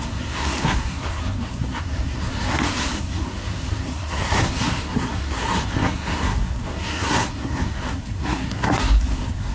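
Scattered soft knocks and clicks, irregularly a second or two apart and loudest about eight and a half seconds in, over a low steady hum.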